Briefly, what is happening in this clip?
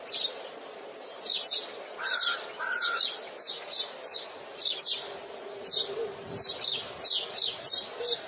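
Birds chirping outdoors.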